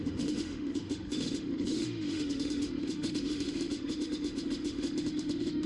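Dirt bike engine idling, with a short throttle blip about a second in that falls back to idle.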